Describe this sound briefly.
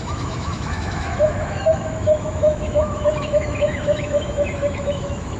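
Lesser coucal calling.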